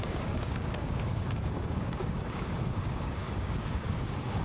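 Wind buffeting the microphone aboard a sailing yacht under way, as a steady low rumble. Water rushes and splashes along the hull beneath it.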